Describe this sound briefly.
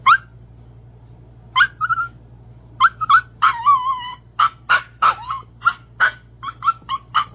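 Tiny Chihuahua yipping.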